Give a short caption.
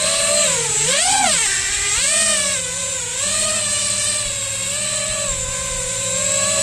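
Brushless motors and propellers of an iFlight XL5 FPV quadcopter whining.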